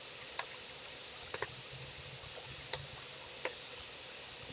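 Computer mouse clicking about six times at uneven intervals, short sharp clicks over faint room tone.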